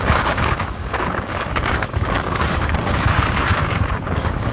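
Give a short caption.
Gale-force wind buffeting the microphone over the continuous rush of heavy storm surf.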